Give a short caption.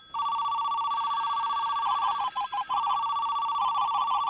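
Telephone ringing.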